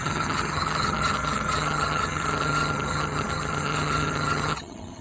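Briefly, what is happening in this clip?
LEGO vacuum engine running: a steady mechanical drone with a low hum and a high whine.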